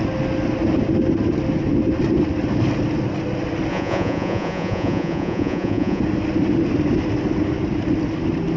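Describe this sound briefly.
Steady hum of a small outrigger fishing boat's engine running.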